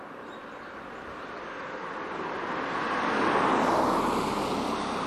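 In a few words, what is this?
vehicle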